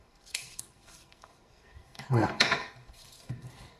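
Scissors snipping through paper: a few short, crisp snips in the first second or so.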